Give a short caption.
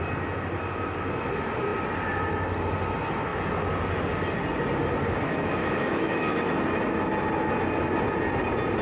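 Diesel-hauled freight train approaching, its locomotive running with a low hum and a steady higher whine.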